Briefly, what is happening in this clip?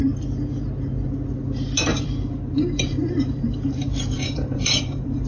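Knife and fork clinking against a plate as a pancake is cut.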